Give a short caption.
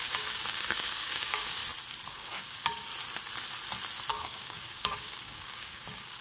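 Fresh curry leaves, coriander and chillies dropped into hot ghee, sizzling loudly at once as the tempering for curd rice fries.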